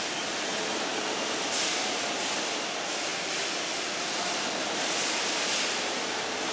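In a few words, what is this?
factory machinery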